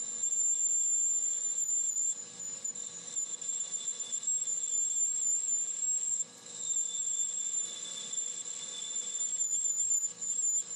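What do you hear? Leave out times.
A 1-inch twist drill in a metal lathe squealing as it cuts into stainless steel under liquid coolant. The squeal is steady and high-pitched, wavers slightly in pitch, and dips briefly a few times.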